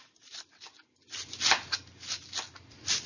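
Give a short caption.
Chef's knife chopping cabbage on a cutting board.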